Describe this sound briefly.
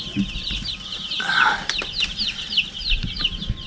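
A brooder full of baby chicks peeping without pause, a dense chorus of rapid high cheeps. A few sharp knocks and shuffles come through as the box is stepped into.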